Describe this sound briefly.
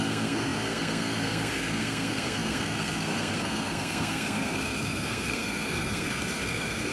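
Bombardier CL-415 water bomber's two Pratt & Whitney Canada PW123AF turboprop engines running steadily as the aircraft taxis. The sound is a high turbine whine over the propeller drone.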